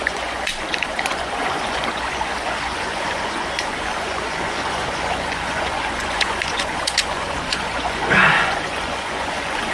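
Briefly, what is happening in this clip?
Stream running steadily.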